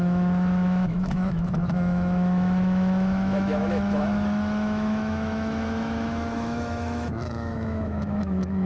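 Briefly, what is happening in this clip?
Turbocharged flat-four engine of a 1999 Subaru Impreza GC8, stroked to 2.2 litres and fitted with equal-length stainless headers and a 76 mm exhaust, heard from inside the cabin while driven hard. The engine note climbs steadily under acceleration and drops sharply at each gear change, several times over.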